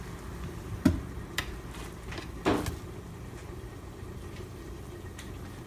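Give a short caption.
Knife cutting through set pine-nut barfi on a plastic-wrap-lined baking tray.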